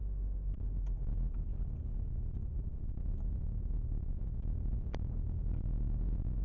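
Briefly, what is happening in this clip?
A car driving along, heard as a low, steady rumble of engine and road.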